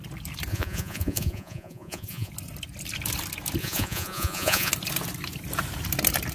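A heap of live coral catfish (striped eel catfish) squirming and flopping against each other, giving a dense, irregular crackle of small wet slaps and squelches, with one sharper slap near the end.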